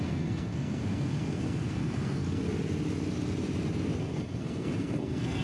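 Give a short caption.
Many motorcycles riding past in a slow procession, their engines blending into a continuous rumble.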